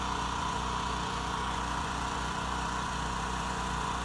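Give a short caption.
Pressure washer's small gas engine running steadily, driving the pump as it sucks antifreeze in through the intake hose to winterize the pump.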